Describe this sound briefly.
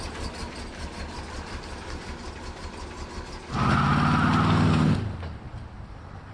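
The engine of a 1977 Chevrolet C10 pickup running.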